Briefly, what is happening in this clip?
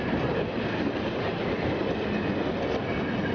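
Freight wagons rolling past in a steady rumble, their steel wheels clattering over the rail joints.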